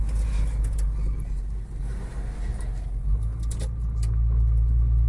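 Heavy truck's engine droning low inside the cab while driving a rough road, with a few sharp clicks and rattles from the cab. The drone grows louder about three and a half seconds in.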